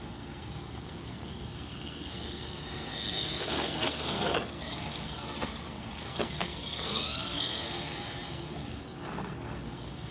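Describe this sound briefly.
Radio-controlled Axial SCX10.2 / Vanquish VS4-10 hybrid scale crawler with a 3150kv brushless motor, running on 2S, driving over grass: the motor and drivetrain whine rises and falls in pitch with the throttle.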